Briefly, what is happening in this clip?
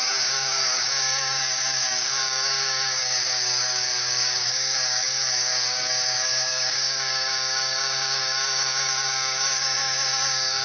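A few clicks and knocks of parts and tools being handled.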